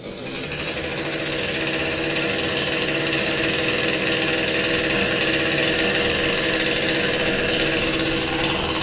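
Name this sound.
chainsaw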